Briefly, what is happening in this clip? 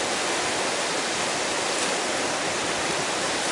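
Ocean surf breaking continuously, mixed with the rush of river water flowing into the sea: a steady, even wash of water noise.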